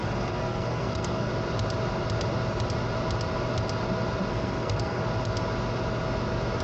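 Clicking at a computer while stepping from page to page: about nine short, sharp double clicks, each a press and release, mostly about half a second apart with a pause about halfway through. A steady faint hum and hiss lies under them.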